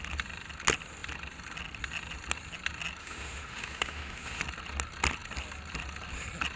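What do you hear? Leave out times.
Riding noise picked up by a bike-mounted camera: a steady rumble of road and wind with irregular sharp clicks and rattles from the bicycle and mount over bumps.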